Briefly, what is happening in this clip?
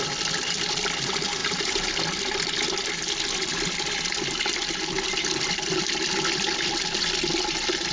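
A steady stream of liquid pouring from a hose through a mesh strainer into a plastic five-gallon bucket, a continuous splashing rush.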